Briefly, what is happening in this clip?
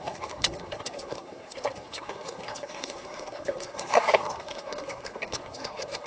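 Close-miked eating sounds: wet chewing and lip smacking of rice and mutton curry eaten by hand, with fingers squishing and mixing the rice.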